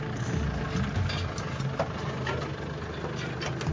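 Open safari game-drive vehicle's engine running low and steady, with scattered light clicks and ticks.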